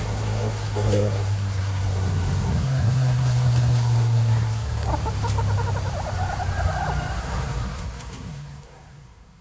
La Vy des Pierres, Leschaux, France - près du poulailler
Col de Leschaux, l'angelus sonne près d'un poulailler .
France métropolitaine, France, 17 July 2021